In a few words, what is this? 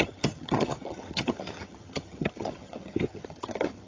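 footsteps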